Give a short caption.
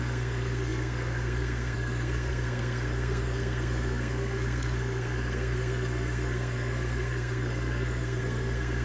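Steady low electrical hum of running aquarium equipment, such as a filter or air pump.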